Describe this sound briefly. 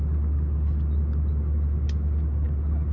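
Steady cabin noise of an Airbus A319 in flight: a loud, even rush of air and engine noise over a strong low hum.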